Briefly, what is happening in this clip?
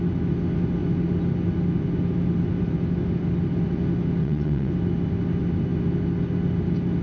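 Jet airliner cabin noise in flight.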